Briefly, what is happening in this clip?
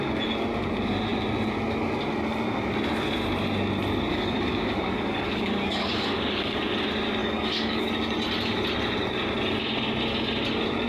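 Interior of a NefAZ 5299 city bus under way: the engine and drivetrain hum steadily over road noise, at an even cruising speed. A few short knocks and rattles from the bus body come through.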